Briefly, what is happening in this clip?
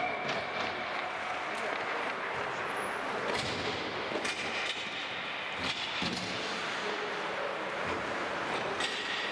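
Ice hockey play in an indoor rink: skates scraping the ice, sticks and puck clacking, and players shouting to each other, with a steady echoing hall sound under it.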